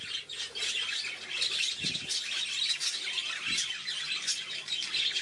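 Budgerigars chattering and squawking continuously: a dense stream of short, high chirps at a steady level.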